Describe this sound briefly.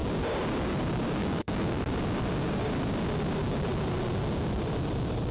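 Water rocket launching, heard from its own onboard camera: quiet with a couple of small clicks.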